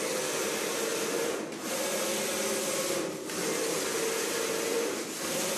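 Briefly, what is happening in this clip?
Flat-bed screen printing machine's squeegee carriage running back and forth along its rail over the screen.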